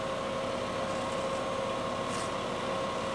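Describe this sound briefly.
Fire engine running at a standstill, a steady mechanical hum with a faint murmur of voices.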